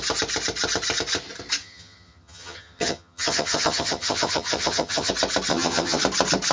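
Clockwork wind-up Rowlet toy running: its spring motor gives off a rapid, even ticking as it hops across the table. It stops about one and a half seconds in and starts up again about a second and a half later.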